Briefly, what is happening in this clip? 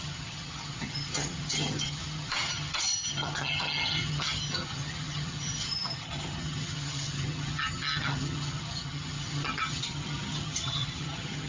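Hand wrenches clinking and clanking on steel front-suspension parts as nuts and bolts are loosened, over a steady low shop and traffic rumble.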